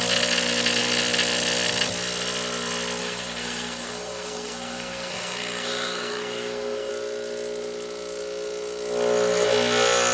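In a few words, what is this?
espresso machine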